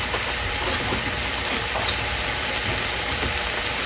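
Sliced baby mushrooms sizzling steadily in oil in a nonstick frying pan, with a few faint ticks and pops.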